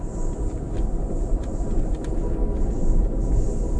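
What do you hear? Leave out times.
Amtrak passenger train heard from inside the coach while rolling along the line at speed: a steady rumble of wheels on rail with occasional faint clicks and rattles.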